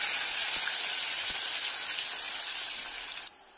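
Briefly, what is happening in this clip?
Batter-coated soya chunks dropped into hot oil, sizzling hard the moment they go in and frying steadily.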